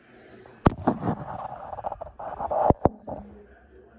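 Handling noise: cloth rustling and rubbing against the microphone, with three sharp knocks, the loudest about a second in and two close together near the end.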